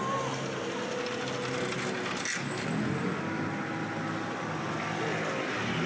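Canal tour boat's motor running steadily as the boat passes close by, with one sharp metallic clink about two seconds in.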